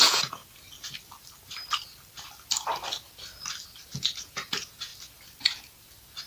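Close-up eating sounds: fingers breaking apart a cooked fish head and mixing it with rice on a ceramic plate, along with chewing, heard as irregular short wet smacks and clicks, the loudest about half a second in. A faint short high peep comes several times.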